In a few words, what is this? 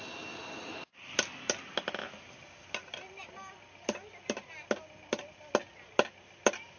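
hammer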